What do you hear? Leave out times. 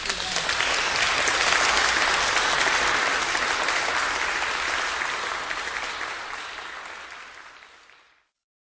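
Concert audience applauding after a pipe organ's final chord reverberates away.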